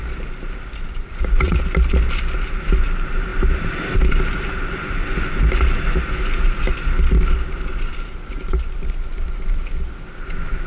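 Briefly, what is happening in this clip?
Specialized Demo 8 downhill mountain bike riding down a dirt forest trail: steady tyre and trail rumble with the rattle of the bike over bumps.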